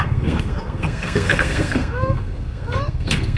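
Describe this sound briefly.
Building-site work on a concrete-block house: scattered knocks and scrapes of buckets and tools as concrete is passed up a ladder, with faint voices.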